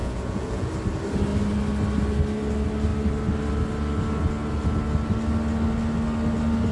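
Motorboat engine running at steady speed under way, with water rushing along the hull; a steady engine tone comes in about one and a half seconds in and holds.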